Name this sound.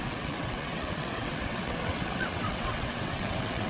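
fountain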